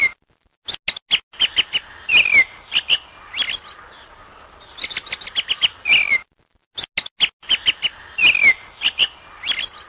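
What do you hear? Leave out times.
Recorded birdsong played on a loop.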